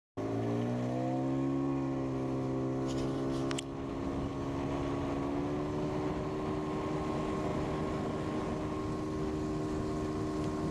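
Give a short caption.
Motorboat engine running at speed, with rushing water and wind noise.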